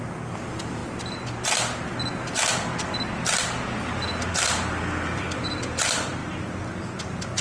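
Camera shutter firing five times at irregular intervals of about a second, each a quick double click. Faint short high beeps fall between the shots.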